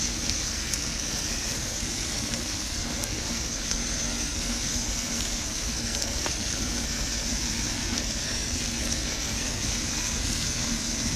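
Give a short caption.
Steady rushing hiss of a pond's spray fountain, with a low rumble underneath.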